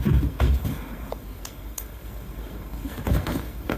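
Scattered clicks and soft knocks, about six in all, the loudest near the start.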